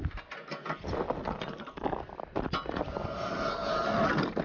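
Boots crunching on snow at a run, then, a little past halfway, a hand-cranked ice auger grinding through thin ice with a steady squeal.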